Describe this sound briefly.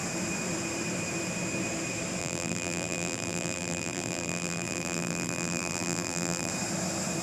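Steady jet-turbine whine over a constant rumble, holding one pitch: aircraft turbine noise on an airport ramp.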